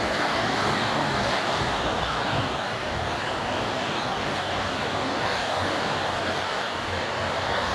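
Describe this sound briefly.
Swat River in high flood, its muddy water rushing past the bank in a steady, dense roar of moving water.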